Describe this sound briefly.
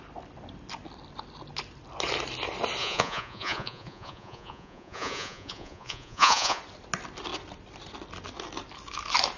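Close-miked eating of Indomie goreng noodles with tekwan fish balls: noodles slurped off a spoon and chewed, with wet mouth sounds in several separate bursts and small clicks in between.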